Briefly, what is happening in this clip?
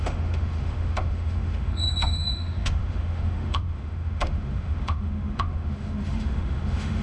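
A steel cleaver chopping roast pork on a thick round wooden chopping block.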